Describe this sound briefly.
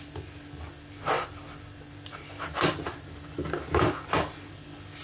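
A spoon stirring thick carrot cake batter in a bowl by hand: faint, irregular scrapes and wet squishes.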